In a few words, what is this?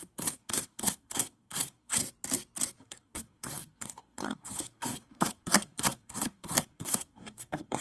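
scraping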